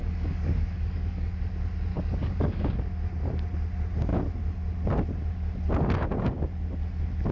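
Ship's engine running with a steady low hum while sea ice floes crunch and scrape irregularly against the hull as the ship pushes through the ice, with wind buffeting the microphone.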